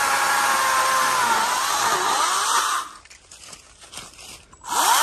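Kobalt cordless electric chainsaw running and cutting, its motor whine wavering and dipping in pitch under load. It stops about two and a half seconds in, then spins back up with a rising whine near the end.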